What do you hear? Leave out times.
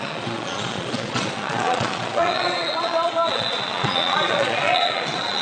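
Indoor volleyball match sound.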